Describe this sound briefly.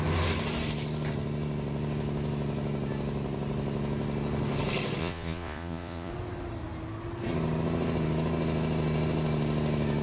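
Heavy diesel truck engine heard from inside the cab, running steadily while driving down a long hill, its pitch slowly sinking.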